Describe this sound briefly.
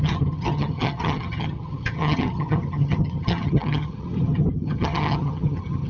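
JCB 3DX backhoe loader's four-cylinder diesel engine running under load as the backhoe digs, with repeated knocks and clanks from the bucket and arm working the soil.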